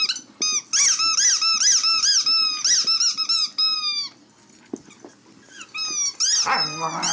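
Squeaky rubber toy ball squeezed over and over, about three squeaks a second, each squeak rising and falling in pitch. A pause comes about halfway through, then more squeaks with a rougher, buzzier stretch near the end.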